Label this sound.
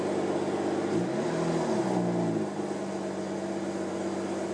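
car exhaust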